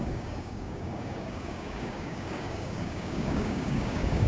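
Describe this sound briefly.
Storm waves overtopping a sea wall and surging across a flooded promenade.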